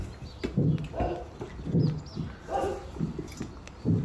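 Puppies making several short yips and whimpers, one after another, while crowding together to eat from a shared food bowl.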